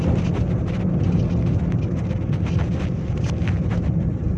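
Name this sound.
wind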